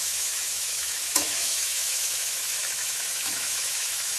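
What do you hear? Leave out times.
Rice- and corn-flour-coated chicken pieces deep-frying in hot oil in a wok: a steady crackling sizzle. A few sharp clinks come as a wire spider strainer knocks against the wok while the pieces are turned.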